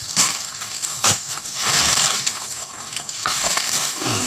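Hand pushing through undergrowth and dry leaf litter to pull a sprouting coconut from the ground: rustling and crackling of leaves, with several sharp snaps of twigs or dry stems.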